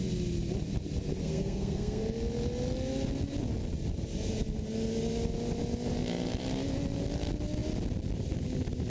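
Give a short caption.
Sport motorcycle engine accelerating hard and easing off.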